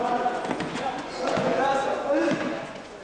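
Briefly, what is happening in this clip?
A basketball being dribbled on a sports-hall floor, irregular bounces, with indistinct voices from players or onlookers in the hall.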